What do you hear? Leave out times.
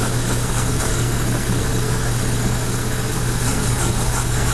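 A steady low hum runs throughout, with faint, intermittent scratching of a white colored pencil shading on toned paper.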